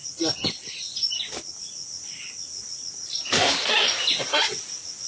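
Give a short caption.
Steady high buzz of insects, with about a dozen sharp chopping knocks at irregular intervals as a harvester's long-handled chisel hacks at oil palm fronds and fruit bunch stalks.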